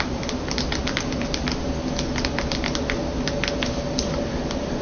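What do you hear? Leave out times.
Keypad buttons of an LG 440G flip phone being pressed, a quick irregular run of small plastic clicks, over a steady low hum.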